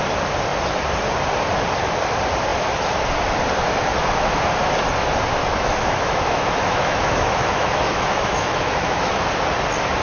Jūrmala, Latvia, at Janis Rainis pine trees
Favourite resting place of Latvian poet Janis Rainis to which he devoted a poem "Broken pine trees"